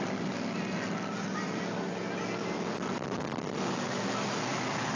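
Steady engine drone with road and wind noise, heard from inside a car cruising at motorway speed.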